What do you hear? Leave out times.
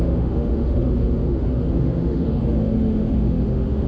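Airliner cabin noise while taxiing: the engines' loud steady drone with humming tones through the fuselage.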